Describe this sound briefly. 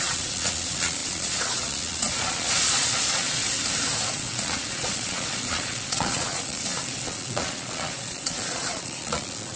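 Ground tomato and plum sizzling in a hot wok as it is stirred, the spatula scraping and tapping against the pan.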